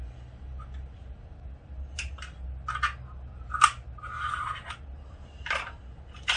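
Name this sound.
stapler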